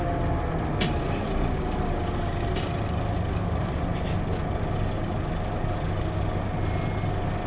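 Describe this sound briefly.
Scania Citywide LE city bus (CK250UB) with its five-cylinder diesel, heard on board while under way.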